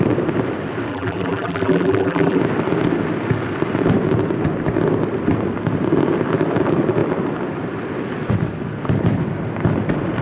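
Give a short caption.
Aerial fireworks shells bursting in a continuous barrage: many overlapping booms and sharp cracks with no pause between them.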